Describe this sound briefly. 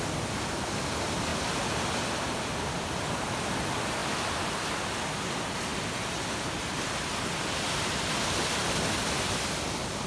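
Ocean surf breaking on a beach: a steady wash of water.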